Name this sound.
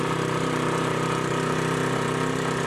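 motorcycle engine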